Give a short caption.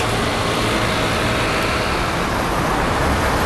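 Steady road traffic noise on a city street with a streetcar line.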